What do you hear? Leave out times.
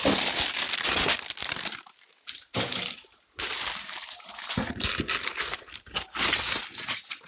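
Crinkling and rustling of a foil-faced insulated box liner and cardboard being handled and pulled back, in irregular bursts with short pauses.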